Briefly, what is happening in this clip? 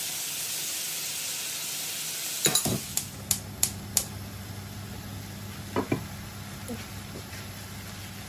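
Marinated chicken kebab skewers sizzling on a hot flat tawa griddle over a gas flame, a steady hiss.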